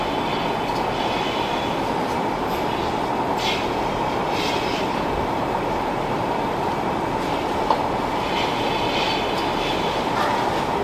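Milking parlour machinery running: a steady mechanical noise with a faint steady whine, broken by a few short hisses and a sharp click about seven and a half seconds in.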